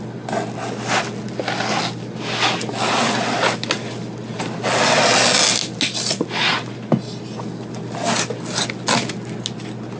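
A watermelon being cut and handled on a cutting board: a series of short scraping and rubbing sounds, the longest and loudest about four and a half seconds in, with a few sharp knocks after it.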